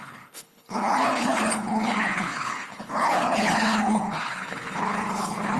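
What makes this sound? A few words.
dog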